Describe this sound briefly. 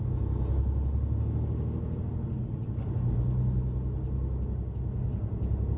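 Semi truck's diesel engine running under way, heard from the cab as a steady low rumble.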